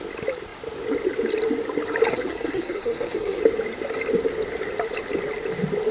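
Underwater sound picked up by a camera in a waterproof housing while snorkelling: a steady muffled hum with faint scattered ticks and the gurgle of water.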